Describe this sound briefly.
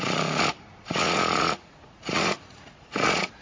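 Traxxas EZ-Start electric starter spinning the Nitro 4-Tec's TRX 3.3 nitro engine in about a dozen short bursts with pauses between, the engine not catching. The starter sounds weak, which the owner suspects is a run-down starter battery.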